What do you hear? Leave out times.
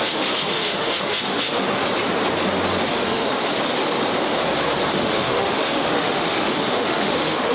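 Masses of small metal rivet parts pouring and sifting through plastic mesh baskets: a dense, steady metallic rattling and clinking.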